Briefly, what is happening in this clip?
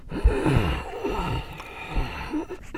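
An elderly man groaning and gasping for breath.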